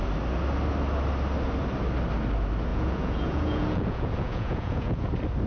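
City bus engine rumbling under load as the bus moves off, heard from on board, with road and wind noise over it.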